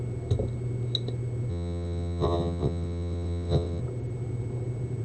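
Light clicks and taps of hand tools on a laptop motherboard and work mat, about six scattered over a few seconds, over a steady low hum with a faint steady high whine from the bench equipment.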